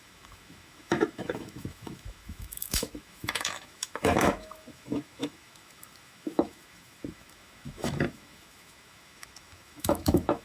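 Pliers prying apart a small plastic rocker switch: irregular clicks and cracks of plastic giving way, the two sharpest about three and four and a half seconds in, and another quick cluster near the end.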